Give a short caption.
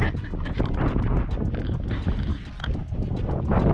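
Wind buffeting the camera microphone, a steady low rumble.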